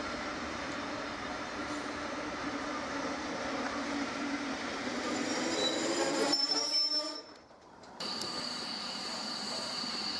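Steam-hauled passenger train rolling slowly into the station under braking, its wheels and brakes giving a steady, layered squeal that grows louder until it breaks off suddenly about seven seconds in. About a second later a thinner, steady high squeal takes over.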